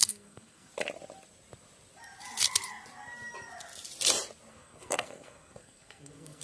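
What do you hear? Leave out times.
Sharp snaps and cuts as peeled taro stems are chopped into pieces against a curved iron blade, several times over.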